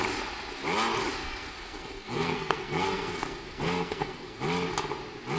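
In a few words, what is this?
car engine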